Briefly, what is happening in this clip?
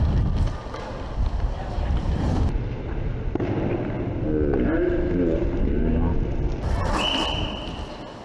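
Inline roller hockey heard from a helmet-mounted camera: the low rumble of skate wheels rolling on the rink floor, broken by many sharp clacks of sticks and the puck, with players shouting at times.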